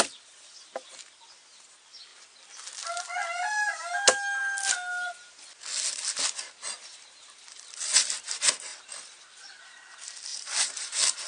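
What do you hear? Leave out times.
Knife chopping on a wooden board.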